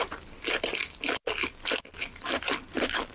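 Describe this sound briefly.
Close-miked mouth sounds of someone chewing a mouthful of sushi.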